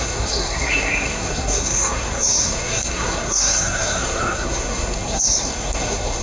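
Salted water at a rolling boil in a pan on the stove makes a low, steady bubbling hiss. Rice flour is tipped into it partway through. A few faint, short high chirps sound over it.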